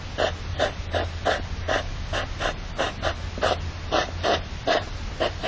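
Hedgehog courtship huffing: short, rapid, rhythmic puffs of breath about three a second, kept up without a break as the pair circle each other. This sound is the sign of the courtship 'carousel' that comes before mating.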